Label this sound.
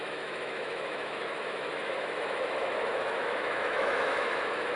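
engine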